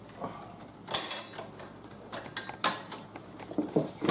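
A few sharp metal clicks and clunks from a BCS walk-behind tractor's handlebars and control levers as they are handled and the machine is tilted up, the loudest about a second in.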